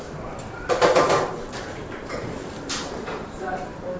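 Eatery background: faint voices and general noise, with a louder, brief noisy burst about a second in and a short click near three seconds.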